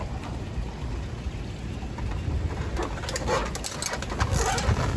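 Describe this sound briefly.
Wind buffeting the microphone: a gusty low rumble throughout.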